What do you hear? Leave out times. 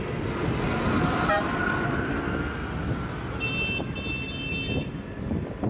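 Farm tractors driving past in a convoy, their diesel engines running loudly.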